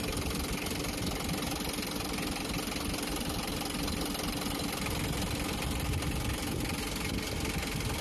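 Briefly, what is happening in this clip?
Mitsubishi 4D56 four-cylinder diesel engine idling steadily with a diesel clatter, its drive belts and cooling fan turning.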